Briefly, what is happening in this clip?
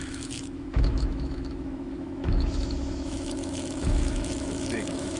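Horror film soundtrack.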